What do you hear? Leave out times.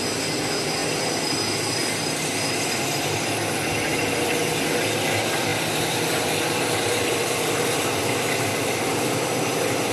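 Model WT-65/90/65X1850 three-layer cast stretch film extrusion line running in production: a steady mechanical din of motors and rollers with a faint steady hum, while film winds onto the rolls.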